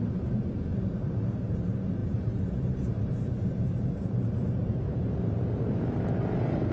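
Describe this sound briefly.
Steady engine and road noise heard from inside a moving car.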